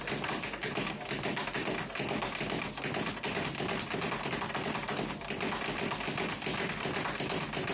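Boxing speed bag being worked in a fast, steady, rattling rhythm of many taps a second, stopping just at the end.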